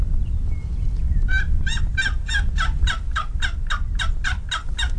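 Wild turkey yelping: a run of about fourteen quick yelps, three or four a second, beginning about a second in, over a steady low rumble of wind on the microphone.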